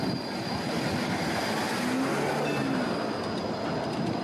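Green articulated low-floor city tram passing close by on street track, its wheels running on the rails. Its motor hum swells and fades about one and a half to two and a half seconds in as it goes by.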